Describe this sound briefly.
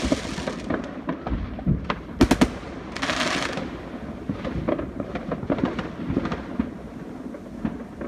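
Fireworks going off around the neighbourhood: a continual run of bangs and pops over a low rumble.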